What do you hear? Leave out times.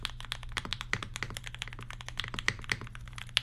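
Continuous fast typing on a Mode 80 mechanical keyboard with an FR4 plate, bottom foam only, lubed Mauve switches with TX films and GMK Olive keycaps: a steady, dense stream of key clicks.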